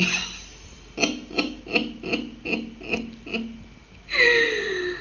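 A woman laughing: a run of about seven short pitched 'ha' pulses, roughly three a second, trailing off in one longer falling sound near the end.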